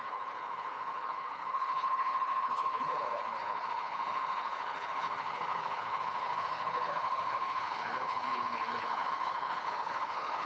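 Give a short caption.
HO scale model passenger train, Santa Fe warbonnet F-unit diesels pulling streamlined cars, running past on the track: a steady whir of motors and wheels with a steady high whine.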